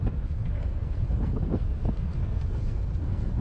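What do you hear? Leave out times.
Strong wind buffeting the microphone of a camera on a moving e-bike: a loud, constant low rumble with frequent gusty thumps.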